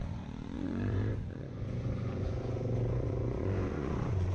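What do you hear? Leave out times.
Suzuki DR-Z400 single-cylinder four-stroke trail bike engines revving and easing off repeatedly as they labour through slippery mud.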